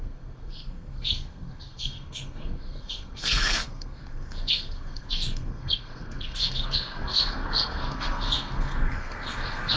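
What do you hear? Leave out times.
House sparrows chirping: a busy run of short, high chirps.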